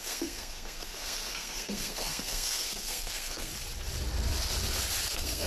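Inside a Tobu 9000 series train: scattered light clicks and rustles, then a low rumble building from about four seconds in, and a loud low thump near the end.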